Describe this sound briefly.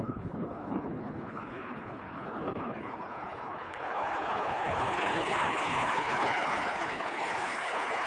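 Amtrak passenger train of Amfleet coaches passing at speed.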